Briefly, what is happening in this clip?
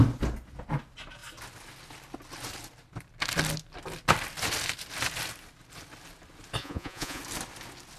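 Clear plastic packaging bag crinkling and rustling in irregular bursts as it is pulled off a new printer, with a few handling knocks against the cardboard box.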